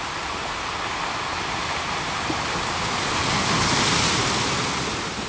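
Underwater rushing hiss, swelling for about two seconds midway and then falling back.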